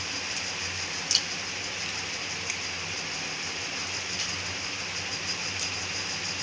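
Spiced water boiling in a steel kadai on a gas stove, a steady hiss, with a few sharp taps as eggs are cracked on the pan's rim, the loudest about a second in.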